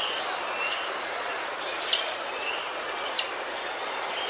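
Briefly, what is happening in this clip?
Steady high-pitched drone of insects, with scattered short bird chirps and a few faint clicks over it.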